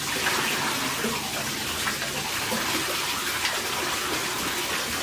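Steady rush of running water in a flooded basement, where the sump pump has stopped working and water keeps coming in.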